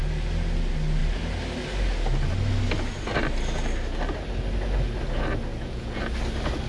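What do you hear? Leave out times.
Jeep Wrangler engine running at a low crawl over rocky ground, a steady low drone that shifts a little in pitch.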